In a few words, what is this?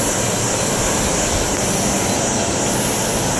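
room tone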